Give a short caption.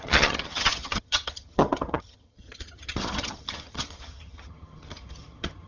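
A large leather hide being handled and slid across a wooden workbench.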